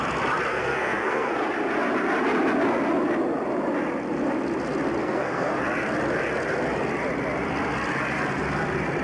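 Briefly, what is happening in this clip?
Boeing Stearman biplanes' radial engines and propellers running as the aircraft taxi.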